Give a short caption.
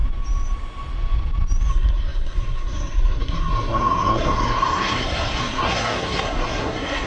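Jet airliner passing by on departure.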